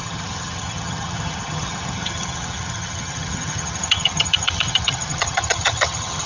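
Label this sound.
chipmunk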